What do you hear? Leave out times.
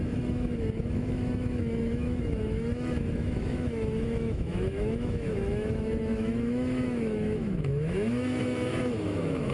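Snowmobile engine running at a steady pitch that wavers slightly, over a constant rushing noise.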